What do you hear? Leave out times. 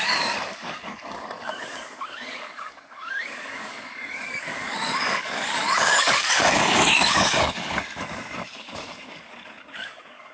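Arrma Kraton 4S RC truck's brushless motor whining high as it makes repeated fast runs, the pitch rising and falling with each burst of throttle and braking.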